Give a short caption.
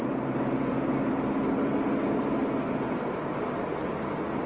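A car being driven, heard from inside the cabin.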